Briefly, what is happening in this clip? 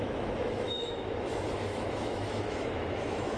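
Container freight train rolling over a steel girder bridge.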